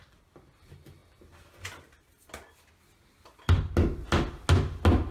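A claw hammer tapping a plastic drywall anchor into the wall: six sharp blows in quick succession, about three a second, starting a little past halfway, after a few faint handling clicks.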